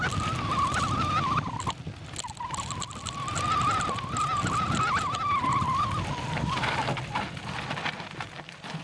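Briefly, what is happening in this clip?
Mountain bike riding on a trail: wind on the microphone and trail rumble.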